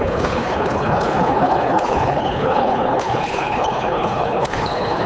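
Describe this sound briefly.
Overlapping chatter of many people in a large sports hall, with frequent sharp cracks of badminton rackets striking shuttlecocks on the surrounding courts, coming at irregular intervals.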